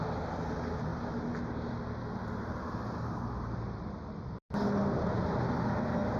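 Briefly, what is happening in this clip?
City buses' diesel engines running as they pass on a road, mixed with traffic and tyre noise.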